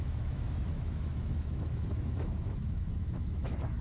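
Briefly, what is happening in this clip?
Harley-Davidson V-twin motorcycle engine running steadily under way, with wind rush.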